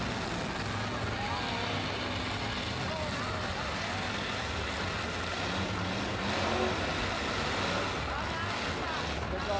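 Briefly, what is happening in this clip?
Demolition derby cars' engines running in the arena, a steady low rumble.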